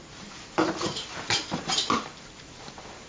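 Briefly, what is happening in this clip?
Baby spoon clinking and scraping against a bowl of applesauce as spoonfuls are scooped: several short, sharp clinks.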